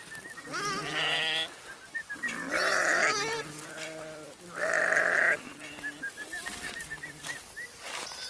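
A flock of small livestock bleating: a string of calls with a wavering pitch, one after another and sometimes overlapping, the loudest about three and five seconds in, with short high chirps between them.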